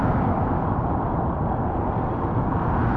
Soundscapes > Urban
AMBTraf Cars and Motorcycle
Cars and motorcylce passing left to right and right to left on a suburban road. Recorded on a Zoom H6e pointed at 90 degrees to the traffic flow.
cars, traffic, car, field-recording, motor, motorcycle, road, street